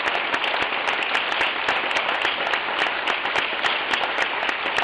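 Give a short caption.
The choir's last sung chord dies away in the cathedral's long echo.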